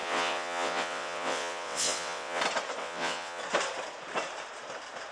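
Freight train rolling on the rails, its wheels knocking in an irregular series of clacks and clanks over a steady rumble, dying down slightly near the end.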